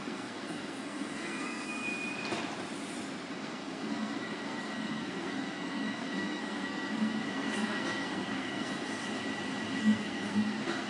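Toronto Rocket subway train running, heard from inside the car: a steady rumble, with a steady high squeal from about three and a half seconds in and two short thumps near the end.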